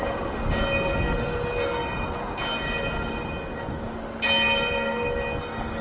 Bells of Sv. Jakub on a Saturday 6 pm